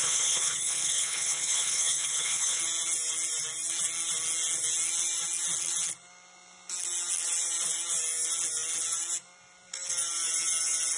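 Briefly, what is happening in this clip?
Handheld rotary tool with a small abrasive disc grinding the brass rail of LGB track: the motor whines steadily, and a harsh grinding hiss comes in long stretches while the disc bears on the metal.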